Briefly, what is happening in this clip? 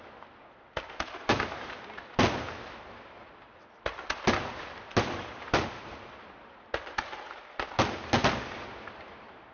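Aerial firework shells bursting one after another, each sharp bang trailing off in echo.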